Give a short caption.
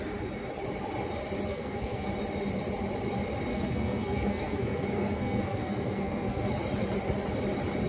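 Freight train of bulk cement tank wagons, hauled by a Class 66 diesel, rolling past close by: a steady rumble of steel wheels on the rails with several steady high ringing tones over it.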